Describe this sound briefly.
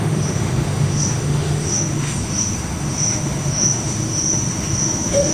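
An insect calling outdoors.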